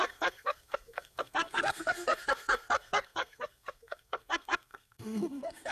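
A person laughing hard in a rapid run of 'ha-ha-ha' pulses, several a second, pausing briefly about four and a half seconds in and then laughing on.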